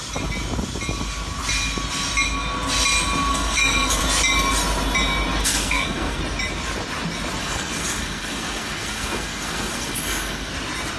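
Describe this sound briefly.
Canadian National freight train passing close by.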